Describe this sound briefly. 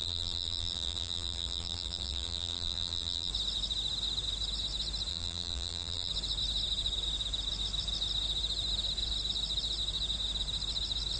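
Night insects, crickets, trilling steadily in a high pitch, with repeated pulsed chirps over it and a low steady rumble underneath.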